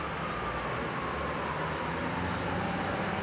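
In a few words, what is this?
road traffic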